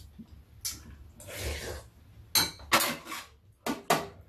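Metal spoons and chopsticks clinking against bowls and dishes during a meal: several sharp clinks, most of them in the second half.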